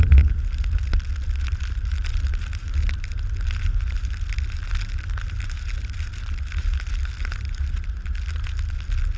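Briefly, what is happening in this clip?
Pickup truck running as it pulls a snow back blade, a steady low rumble with wind on the truck-mounted camera's microphone.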